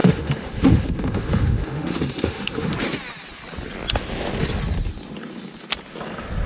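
Knocks and rustling of gear being handled in a fishing kayak, with a few sharp clicks.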